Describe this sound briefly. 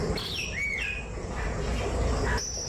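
Blue-and-white flycatcher singing: a run of varied short whistled notes, many sliding up or down in pitch.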